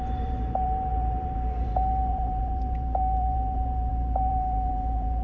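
Trailblazer's dashboard warning chime sounding in the cab, a steady single tone renewed with a click about every second and a quarter. The 4.2-litre straight-six engine gives a low steady rumble underneath, just after a cold start.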